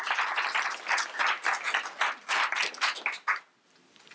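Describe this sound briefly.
Audience applauding.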